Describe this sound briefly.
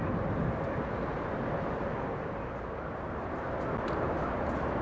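Steady rushing noise of a large passing vehicle.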